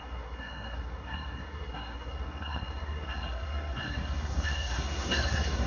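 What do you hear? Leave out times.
MBTA commuter train led by an HSP-46 diesel-electric locomotive approaching and pulling in alongside.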